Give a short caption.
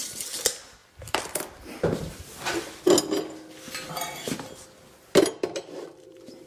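Painted steel tubing handled on a concrete floor and set into a chop saw's vise: irregular metallic clanks, knocks and scrapes, some leaving a short ring from the tube.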